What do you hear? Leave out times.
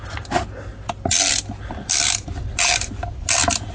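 A ratchet driver with a T25 Torx bit clicking in several short bursts as it undoes the screws holding the ABS control module to the pump.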